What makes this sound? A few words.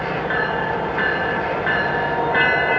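locomotive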